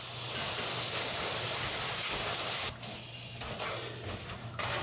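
Reusable shopping bags rustling, with a few light knocks as groceries are carried in and set down on a kitchen counter; the rustling dies down about three seconds in.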